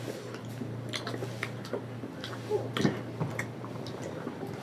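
Eating sounds up close: hands mixing and squishing rice and rohu fish curry on steel plates, and chewing, with scattered small clicks and wet smacks over a faint steady low hum.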